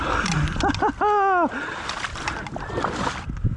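A person's loud, excited whoop: two short yelps, then a longer, louder cry that rises and falls in pitch.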